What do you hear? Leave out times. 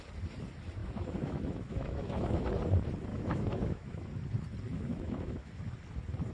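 Wind buffeting the microphone: a low rush that swells and eases in gusts.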